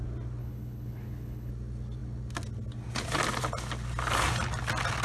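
Clear plastic bag of chunky potting mix crinkling and rustling as a hand reaches in and scoops out media, starting about three seconds in, with small gritty crackles of the loose mix. Before that only a faint steady low hum.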